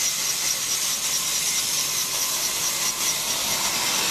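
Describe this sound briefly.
Large vertical band saw cutting lengthwise through a fresh green log: a steady high-pitched whine with the hiss of the blade in the wet wood.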